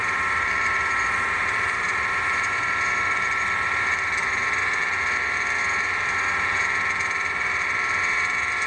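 Wood lathe running steadily at speed with a high motor whine while a purpleheart handle spins between centres and is worked by hand.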